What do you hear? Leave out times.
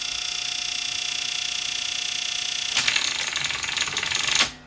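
1978 RCA VCT-200 VCR's tape transport running in play: a steady high whine with several constant tones.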